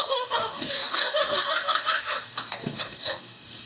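Two women laughing hard together in rapid, choppy bursts, fading a little near the end.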